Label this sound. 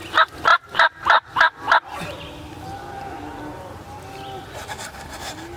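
turkey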